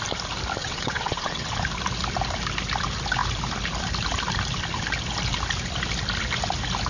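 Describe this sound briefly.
Small rock waterfall trickling and splashing steadily into a garden pond, faint.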